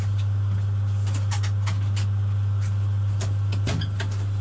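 Steady, loud low hum of a train locomotive heard inside the driver's cab, with a scatter of short clicks and knocks through the middle, the loudest shortly before the end.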